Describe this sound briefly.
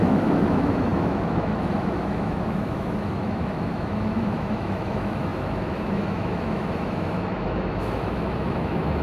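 Street traffic: a heavy vehicle's engine running.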